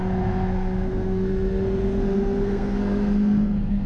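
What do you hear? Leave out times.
Peugeot 306 GTi6's 2.0-litre 16-valve four-cylinder engine running hard, heard from inside its stripped cabin at speed. The engine note climbs slowly and drops back several times, over a steady roar of tyres and road.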